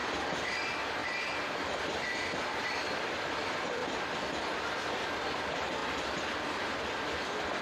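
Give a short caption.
Freight train of loaded grain covered hoppers rolling past, steel wheels clicking over the rail joints in a steady rumbling run.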